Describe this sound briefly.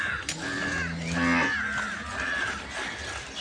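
Hand-milking a water buffalo.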